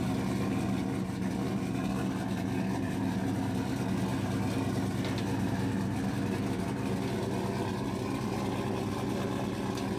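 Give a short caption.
Vehicle engine running steadily.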